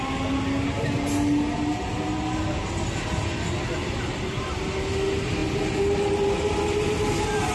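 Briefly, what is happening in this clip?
Eastern Railway EMU local train accelerating past, its electric traction motors whining in several tones that climb steadily in pitch over the rails' rumble.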